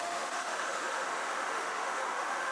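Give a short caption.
Puffed-snack production line machinery running: a steady mechanical drone and hiss with several steady high whines.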